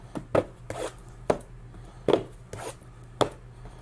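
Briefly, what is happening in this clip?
Shrink-wrapped cardboard trading-card boxes being handled on a table: a string of irregular sharp taps and knocks as boxes are set down and shifted, with rubbing and scraping between them.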